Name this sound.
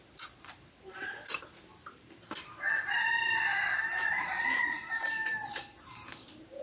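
rooster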